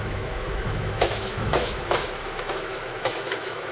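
Rose petals rustling as they are handled and dropped into a saucepan of melted soap. There are a few short crackly rustles, the clearest about a second in and around two seconds in, over a steady low hum.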